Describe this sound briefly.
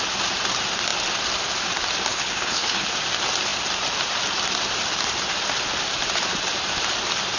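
Steady rain: an even hiss of rainfall with a few sharper individual drop ticks scattered through it.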